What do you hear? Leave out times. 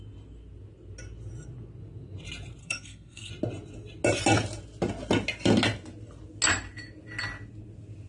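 Metal whisk clinking and scraping against steel bowls as cake batter is scraped out from one vessel into another.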